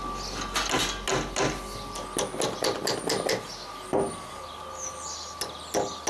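A hammer knocking on timber: about a dozen sharp, irregular taps, a few louder blows among them.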